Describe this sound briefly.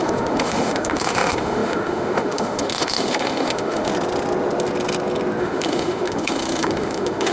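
Irregular clicks, rattles and scrapes of a small hand tool on self-tapping screws as a plastic wheel-arch liner is unfastened, with a few sharper clicks scattered through.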